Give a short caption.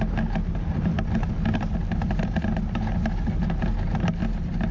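Quicksilver Sport 2S ultralight's engine and propeller running steadily, with frequent short crackles over the drone.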